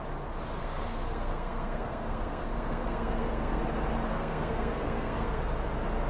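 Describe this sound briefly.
Road traffic: a steady din of vehicle engines and tyres with a low engine hum throughout, and a few brief faint high squeaks.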